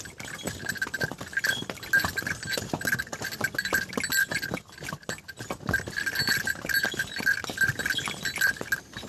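A bell on a riding horse ringing over and over in a steady rhythm with the horse's stride, dropping away for a moment about halfway through, mixed with the clop of hooves on a stone trail.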